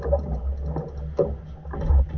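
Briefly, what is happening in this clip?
Boat engine running low and steady, with water splashing along the hull and scattered knocks and clicks from the deck and fishing gear.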